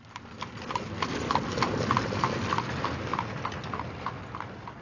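Horse's hooves clip-clopping at a steady walk, about three beats a second, over a low rumble. It fades in at the start and fades away near the end.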